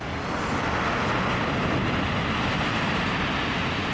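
Sea waves breaking and washing up a pebble beach: a rush of surf that swells over about a second and then slowly eases.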